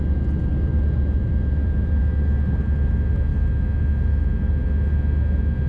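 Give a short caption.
Steady cabin noise of an Airbus A319 in flight after takeoff, heard from inside the cabin: a loud low rumble of engines and airflow with several thin steady tones above it, unchanging throughout.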